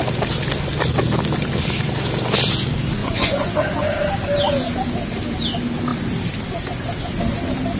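Chickens clucking softly, over a low steady background noise.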